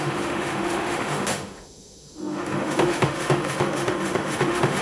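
Home sewing machine stitching through denim with rapid, even needle strokes. It stops with a click a little after one and a half seconds, pauses for about a second, then starts stitching again.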